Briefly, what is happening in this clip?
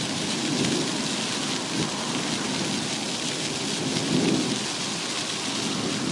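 Fountain jets splashing onto stone paving.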